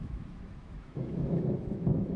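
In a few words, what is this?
thunder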